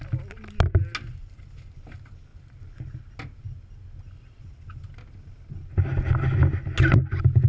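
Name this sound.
water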